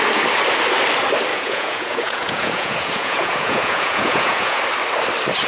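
Steady wash of sea waves against a breakwater, mixed with wind on the microphone, and one short click near the end.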